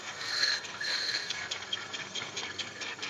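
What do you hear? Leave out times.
Metal lathe running with a boring bar cutting inside a cast rotavator hub: a steady mechanical whir of the lathe.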